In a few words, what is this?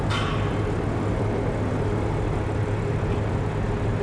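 car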